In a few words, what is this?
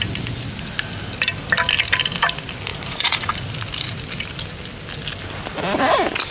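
frying egg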